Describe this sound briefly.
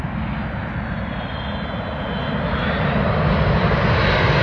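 Boeing C-17 Globemaster III's four Pratt & Whitney F117 turbofan engines on final approach, passing low overhead.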